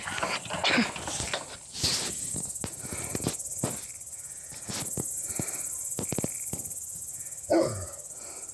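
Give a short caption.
Dog barking a few separate times.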